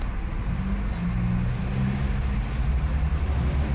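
Steady low background rumble with a faint low hum.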